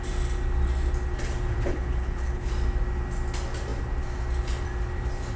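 Room tone: a steady low rumble with a constant faint electrical hum, and scattered light rustles and clicks.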